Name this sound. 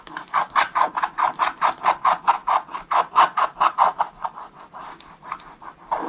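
scratch stylus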